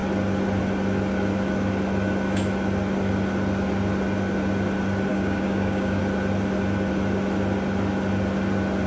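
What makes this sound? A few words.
welder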